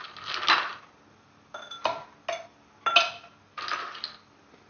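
Ice cubes clinking, about eight short sharp clinks at irregular intervals, as they are picked out of a bowl and dropped into glasses of lemon drink.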